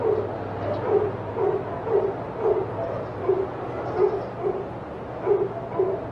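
A dog barking off-camera in a steady run of low, evenly spaced barks, about two a second, stopping shortly before the end, over a faint steady low hum.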